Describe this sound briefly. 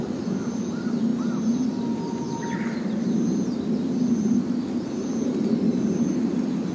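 Evening forest-pond ambience: a steady low rumble.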